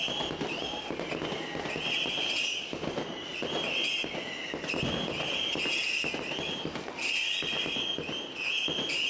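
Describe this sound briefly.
Many New Year's fireworks going off at once: a dense run of bangs and crackles.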